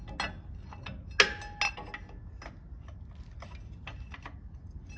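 Steel flip-kit bracket clinking and clanking against the truck's rear axle and leaf spring as it is slid into place and lined up with the spring's locating button. The knocks are scattered and some ring briefly, with a sharp clank about one and a half seconds in and another near the end.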